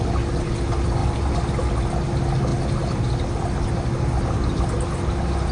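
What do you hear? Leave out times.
Steady rushing background noise with a constant low hum underneath and no distinct events.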